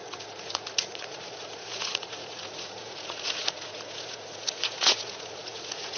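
Packaging crinkling and crackling as a wrapped part is unwrapped by hand, with scattered sharp crackles, the loudest about four and a half seconds in.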